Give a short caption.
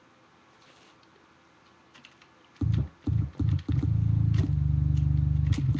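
Clicks from a computer keyboard and mouse.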